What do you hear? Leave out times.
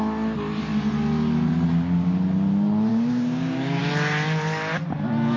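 Tuned twin-turbo Porsche 997 GT2 flat-six accelerating hard on track. The engine pitch climbs and drops back at each gear change, and falls sharply each time the car goes by, several times.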